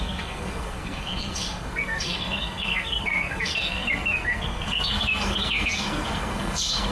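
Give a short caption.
Small songbirds singing: many quick high chirps and short warbled phrases, over a low steady background rumble.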